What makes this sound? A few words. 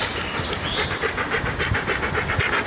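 dog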